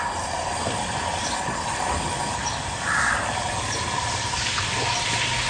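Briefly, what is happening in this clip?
Water hissing steadily into a stainless steel automatic cattle drinking bowl as cows drink, its valve refilling the bowl.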